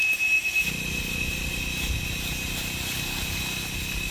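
A small engine running steadily at an even low pitch, coming in sharply about a second in. A thin, high steady whine sounds over it, strongest at the start.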